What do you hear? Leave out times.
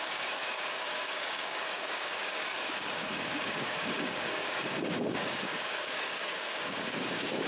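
Dodge Caravan transmission control relay being switched by feeding 12 V to its trigger wire by hand, since the transmission computer is sending no signal to it.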